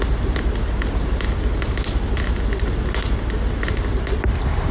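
Wood campfire crackling, with small irregular snaps and one louder pop about four seconds in.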